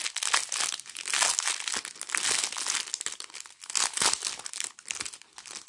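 Clear plastic packaging crinkling and rustling as it is torn open and handled, with a strip of small plastic sachets of diamond-painting rhinestones pulled out of it. Irregular sharp crackles throughout.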